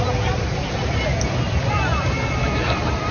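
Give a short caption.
Busy city street ambience: many people talking at once over a steady low rumble of traffic.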